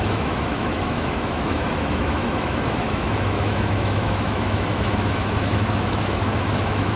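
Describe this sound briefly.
Electric arc welding on metal: the arc crackles and hisses steadily.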